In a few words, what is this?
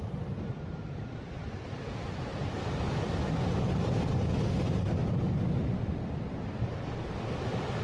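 sea waves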